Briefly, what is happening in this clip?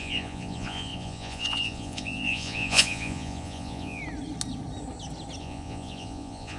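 Birds calling over steady low outdoor background noise: strings of quick high chirps and single downward-sliding notes in three bursts, with a few sharp clicks.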